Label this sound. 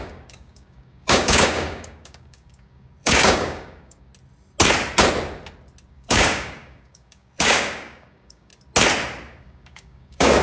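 carbine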